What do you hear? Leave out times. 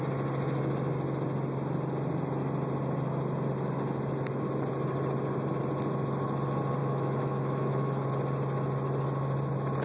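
Helicopter's engine and rotor heard from inside the cabin in flight: a loud, steady drone with a strong low hum.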